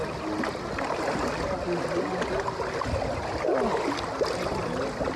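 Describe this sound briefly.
Water sloshing and splashing in a water-park lazy river as people wade through it, with voices mixed in.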